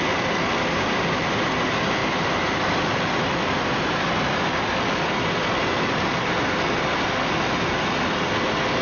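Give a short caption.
Helicopter engine and main rotor running steadily in flight, heard from inside the cabin as an even, unbroken drone with a faint steady high tone.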